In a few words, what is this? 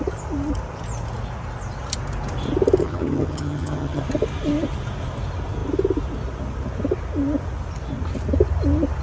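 pigeon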